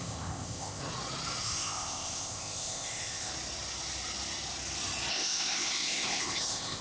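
Steady low rumble of motor traffic. About five seconds in, a louder hiss rises over it for about a second and a half.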